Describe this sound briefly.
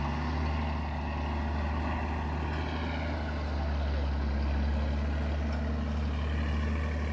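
Engine of a homemade Vietnamese hauling truck (xe độ) running steadily under load as it climbs a slippery mud slope: a deep, continuous engine note that swells and eases slightly.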